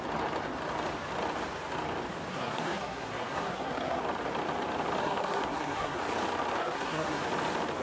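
Tour boat under way at sea: a steady mix of engine noise and rushing water.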